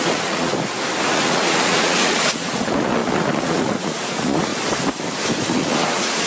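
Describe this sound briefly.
Cyclone-strength wind blowing in surging gusts with heavy rain, the wind buffeting the microphone.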